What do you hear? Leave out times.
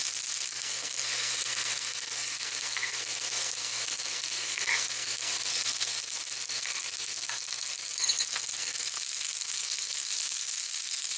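Breaded chicken breast cutlets shallow-frying in oil in a frying pan.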